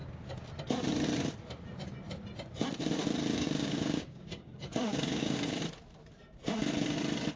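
Four loud bursts of a hammering power tool, each lasting about half a second to a second and a half, with quieter gaps between them.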